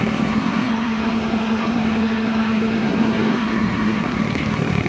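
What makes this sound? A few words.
engine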